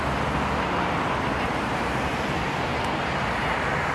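Steady city traffic noise: a continuous wash of passing cars with a low engine hum beneath it.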